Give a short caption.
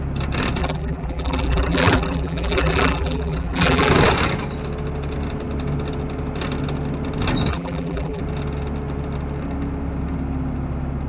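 Optare Solo SR single-deck bus heard from inside while under way: a steady low engine and road hum.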